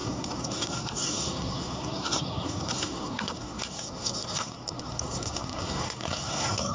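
A sheet of printer paper rustling and being creased by hand during a lengthwise fold, with a few sharp crackly ticks spread through it.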